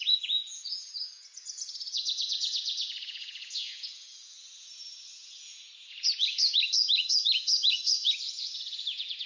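Small birds chirping: quick downward-sweeping chirps, a buzzy trill from about one to three and a half seconds in, and a fast, louder run of chirps from about six seconds in.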